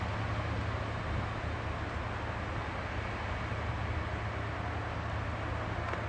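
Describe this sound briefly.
Small tour-train locomotive running at low speed with a steady low engine drone as it comes along the track.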